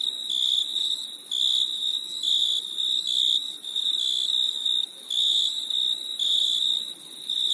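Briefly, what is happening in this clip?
Cricket chirping.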